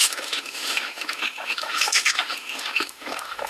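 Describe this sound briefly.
Close-miked eating sounds.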